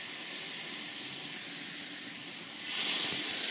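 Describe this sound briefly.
Tteok (rice cake) skewers frying and sizzling in hot oil in a frying pan.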